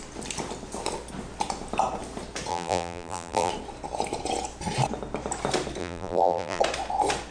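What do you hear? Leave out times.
Drinks being gulped down fast from glasses: an irregular run of swallowing gulps, mouth clicks and smacks, with glass clinks.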